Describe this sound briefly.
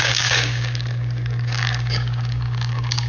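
A stainless steel cocktail shaker shaken hard.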